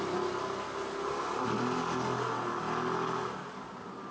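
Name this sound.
vehicle engine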